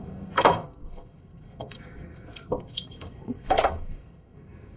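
Metal clinks and knocks as the unbolted turbo actuator is worked loose and pulled off the Holset turbocharger of a 6.7 Cummins. There are about half a dozen sharp clanks, the loudest about half a second in and near four seconds.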